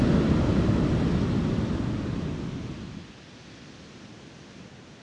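Steady rushing beach ambience, wind buffeting the microphone over surf, heaviest in the low rumble. It fades down sharply a little over two and a half seconds in.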